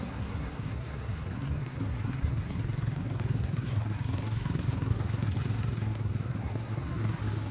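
A vehicle engine running steadily close by: a low hum that gets louder about two seconds in and eases near the end, over general street noise.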